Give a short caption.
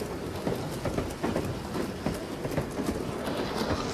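Dubbed-in recording of a train rolling along the track.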